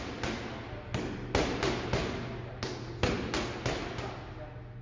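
Boxing gloves striking focus mitts in quick, uneven combinations, about fifteen slaps in a row, each ringing briefly in a large, echoing gym.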